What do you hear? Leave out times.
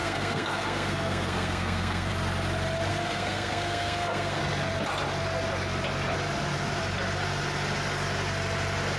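Heavy diesel work machinery idling: a steady low engine drone with a steady whine above it, and a few short knocks.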